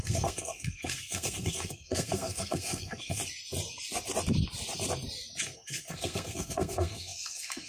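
Pestle grinding and crushing chilies and salt in a stone mortar (Indonesian cobek), in irregular rubbing strokes, with two sharper knocks about six and a half seconds in.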